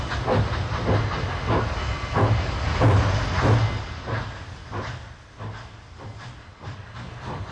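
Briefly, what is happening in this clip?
Illinois Central 4-8-2 steam locomotive accelerating with a heavy train.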